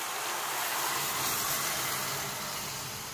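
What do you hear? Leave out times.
Milk poured into a hot steel kadai of ghee-roasted chopped dry fruits.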